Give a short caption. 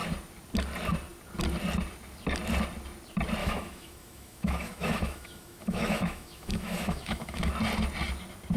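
Paint roller being rolled back and forth in a paint tray to load it with paint.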